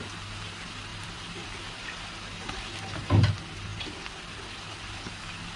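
Onions and chillies sizzling steadily in hot oil in a karahi. A short dull thump about three seconds in, as a dollop of garlic paste goes into the pan.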